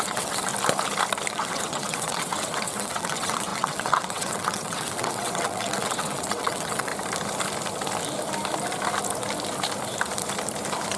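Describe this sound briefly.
Hot cooking oil sizzling steadily around a whole catfish deep-frying in a wok, with a constant patter of small crackles.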